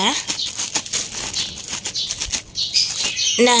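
Wooden pestle wrapped in plastic pounding steamed glutinous rice in a plastic-lined basin: repeated dull strikes mixed with the rustling and crinkling of the plastic sheets.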